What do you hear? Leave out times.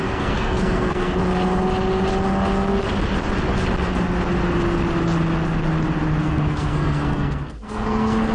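Yamaha R6 inline-four engine running through an Akrapovic full exhaust at highway speed, over a steady rush of wind.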